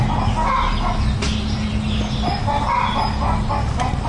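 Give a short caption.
Chickens clucking on and off.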